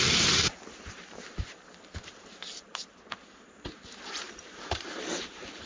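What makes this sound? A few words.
zipper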